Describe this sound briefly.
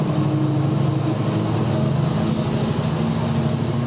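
Diesel engine of a Freightliner Class 70 locomotive, a GE PowerHaul V16, running with a loud low drone as it approaches and passes at slow speed with a container train.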